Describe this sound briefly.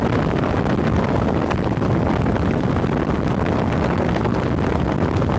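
Khaitan Galaxy 12-inch table fan running, its airflow buffeting the microphone as a loud, steady rushing wind noise.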